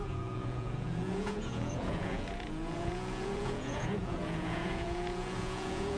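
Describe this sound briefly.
Turbocharged straight-six sports car engine accelerating hard through the gears, heard from inside the car: the pitch climbs, drops back at each upshift and climbs again, the pulls growing longer in the higher gears.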